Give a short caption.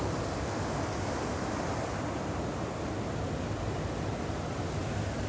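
Mountain stream rushing and cascading over rocks in white water.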